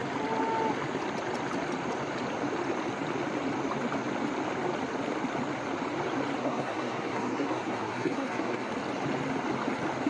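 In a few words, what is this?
stream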